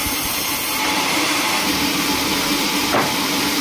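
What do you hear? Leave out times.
Band sawmill running and cutting through a teak log: a steady, loud hiss of the blade in the wood over the machine's hum.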